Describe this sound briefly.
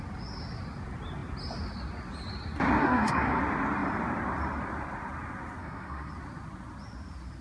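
Street ambience with small birds chirping in short repeated calls.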